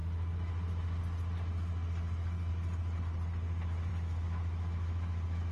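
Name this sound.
tractor engine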